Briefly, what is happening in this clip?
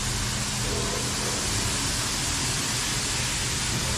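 High-pressure water spraying from a self-service car wash wand, a steady hiss with a low hum beneath.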